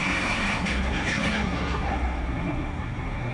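Battery-powered children's ride-on toy motorcycle moving across a tiled floor. Its electric motor gives a low steady hum that stops about three seconds in, with a few short high squeaks over it.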